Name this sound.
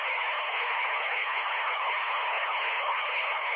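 two-way radio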